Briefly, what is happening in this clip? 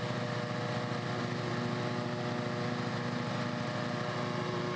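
Riding lawn mower engine running steadily with the blades engaged, while water from a PVC-pipe deck washer sprays up under the deck to wash out the clippings.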